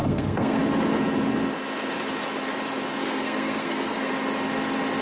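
A crane's engine running steadily, a constant mechanical drone with a low hum. A few clicks and creaks come in the first half-second, before the sound changes abruptly.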